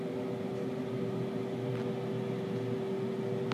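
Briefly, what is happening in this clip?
Steady machine hum holding one constant tone over a low rumble.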